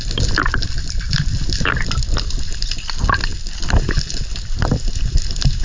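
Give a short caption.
Water sloshing and gurgling around the microphone in the sea, a steady low rumble broken by many sharp clicks and knocks.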